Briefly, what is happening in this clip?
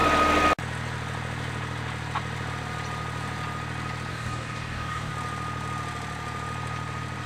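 Siromer 204S compact diesel tractor running steadily under load while working the field.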